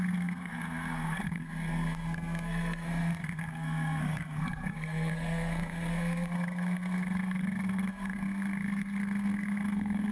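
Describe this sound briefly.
Suzuki sport motorcycle's engine pulling steadily uphill, its note slowly rising and falling with the throttle. It drops off briefly several times, with wind rush over the bike throughout.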